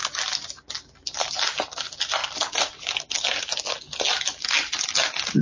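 Foil wrapper of a trading card pack crinkling in the hands as it is opened, a rapid, irregular run of crackles.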